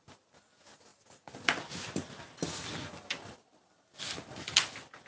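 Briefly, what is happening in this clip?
Paper pattern and drafting tools being handled on a table: rustling with a few light knocks, in several short bursts with quiet gaps between them.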